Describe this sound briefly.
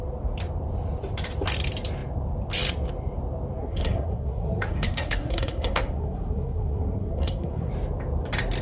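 Hand ratchet clicking in short runs, with light metal tool clinks, as intake manifold bolts are snugged down without torque to seat the gaskets.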